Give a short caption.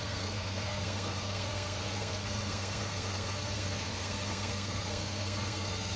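Metal-cutting bandsaw running and cutting through a cast aluminium clamp: a steady motor hum under the hiss of the blade.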